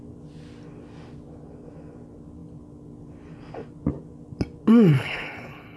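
A woman sneezing once about four and a half seconds in: a sharp burst of breath with a voiced tail that falls in pitch, after a few small clicks and catches of breath.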